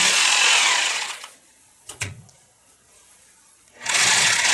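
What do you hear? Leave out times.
Hilti TE 2-S rotary hammer drilling into a wall, in two runs.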